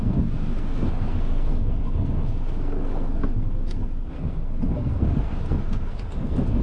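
Strong wind buffeting the microphone over rushing, splashing seawater on a small open boat in choppy ocean, a loud steady rumble throughout.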